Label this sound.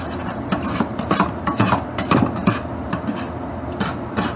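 ladle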